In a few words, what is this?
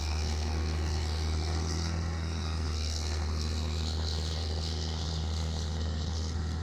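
sprayer engine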